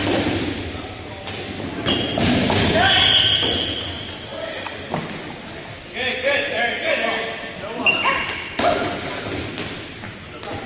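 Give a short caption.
Dodgeball game in a gym: rubber dodgeballs thudding and bouncing off the hardwood floor, sneakers squeaking, and players shouting, all echoing in the large hall.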